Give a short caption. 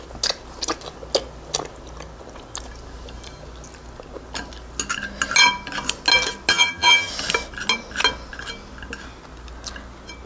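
Wooden chopsticks clicking and scraping against a glass noodle bowl, mixed with chewing of instant noodles. The clicks come irregularly.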